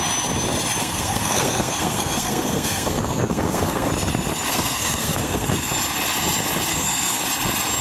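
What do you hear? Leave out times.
Eurocopter EC120 Colibri's Turbomeca Arrius 2F turboshaft starting up: a turbine whine that rises steadily in pitch as the engine spools up, over the rumble of the main rotor gathering speed.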